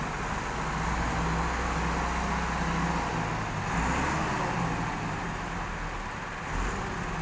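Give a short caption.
Farm machinery running.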